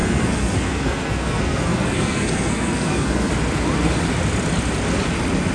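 Steady city street ambience: a continuous low rumble of traffic and street noise, with no single sound standing out.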